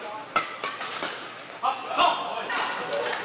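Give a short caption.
Badminton doubles rallies: repeated sharp cracks of rackets striking the shuttlecock, among them hard smashes that the uploader likens to a pistol shot, with players' shoes working the court.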